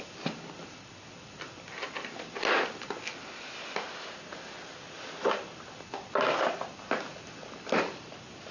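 Cardboard phone box handled and opened by hand on a wooden table: the inner box slides out of its sleeve with light rustling of card and a series of separate knocks and clicks as the box is set down and handled. The loudest knock comes nearly two and a half seconds in.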